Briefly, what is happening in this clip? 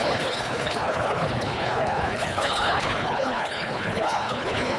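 A basketball being dribbled on a hardwood gym floor, with players' feet on the court, under constant indistinct chatter and calls from the crowd and players, echoing in a large gym.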